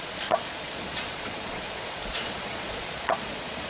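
Two short, sharp clicks about three seconds apart, with faint high chirping in the background.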